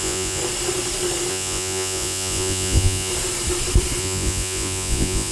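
Bathroom faucet turned on, water pouring in a steady hissing stream into the sink basin to fill it and test a newly installed pop-up drain for leaks. The hiss starts abruptly as the tap opens, with a steady hum under it and a few low thumps about two and a half, three and a half and four and a half seconds in.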